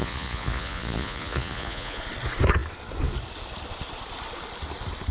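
Rushing of a shallow, silty mountain stream mixed with wind on the microphone, which gives uneven low thumps, the strongest about two and a half seconds in. The sound cuts off suddenly at the end.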